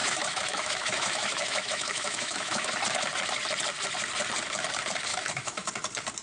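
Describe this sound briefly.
Wire whisk beating eggs in a mixing bowl.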